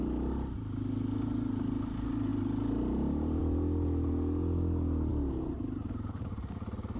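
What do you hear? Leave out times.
Kawasaki KLX dirt bike's single-cylinder four-stroke engine running while being ridden over a rough dirt trail. The engine pitch rises and falls as the throttle is worked.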